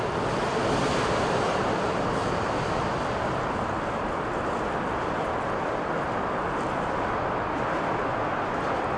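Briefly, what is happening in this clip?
Steady rushing wind and water noise aboard a motoring sailing catamaran.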